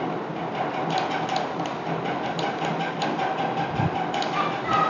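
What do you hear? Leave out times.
Scattered short clicks of a computer mouse and keyboard keys, some in quick clusters, over a faint steady hum.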